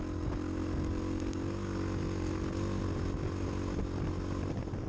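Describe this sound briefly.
KTM 450 XC-F dirt bike's single-cylinder four-stroke engine pulling through sand, its revs rising and falling with the throttle.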